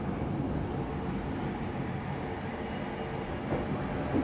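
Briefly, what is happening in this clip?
Night-train passenger coach running along the track, heard from inside.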